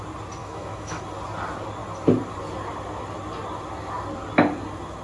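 Glass lid on a pan of simmering curry knocking twice against the rim, about two and a half seconds apart, as steam lifts it and lets it drop. A steady low hum runs under it.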